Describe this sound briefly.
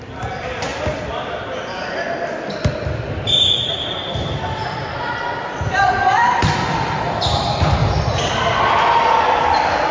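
Players' voices and calls echoing in a large gymnasium, with repeated knocks of a volleyball bouncing and being hit on the hardwood court.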